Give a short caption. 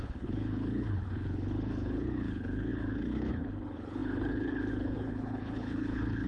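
Off-road vehicle engine running continuously while riding, its pitch wavering up and down with the throttle.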